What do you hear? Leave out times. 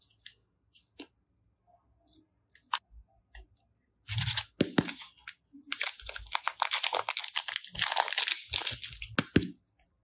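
Soft, clay-like slime being folded and squeezed by hand, giving off runs of quick crackling clicks.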